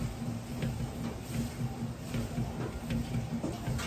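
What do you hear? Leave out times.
Large steel wok being shaken and swirled over a high-flame commercial gas wok burner: the burner's steady roar, with repeated metal knocks and scrapes as the wok rocks on the burner ring.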